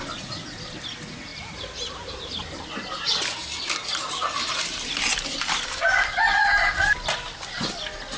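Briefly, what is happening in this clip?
Village chickens and a rooster.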